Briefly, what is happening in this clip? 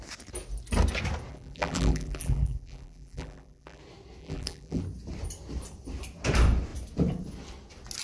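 Footsteps and thuds of someone walking down a carpeted stairwell while carrying a phone, with scattered light metallic jingling.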